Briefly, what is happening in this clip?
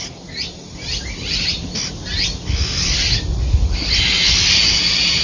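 Bull-headed shrikes calling over and over in short, harsh, hissing bursts at an irregular pace. The uploader calls this an unusual call for the species and takes it for a parent bird guarding its nestlings.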